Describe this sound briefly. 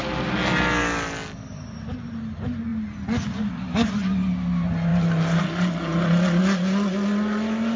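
Race car engines at a track.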